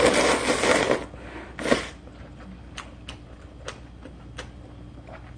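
A person slurping instant ramen noodles in shrimp broth from a bowl, a loud sucking slurp that stops about a second in, then a short second slurp about one and a half seconds in. After that come chewing sounds with small scattered clicks.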